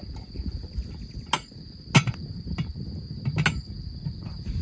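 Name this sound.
water pouring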